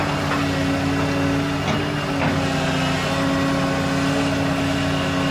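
Volvo EC160C excavator's diesel engine and hydraulics running steadily under load while it loads clay into a dump truck, with three short clunks in the first few seconds.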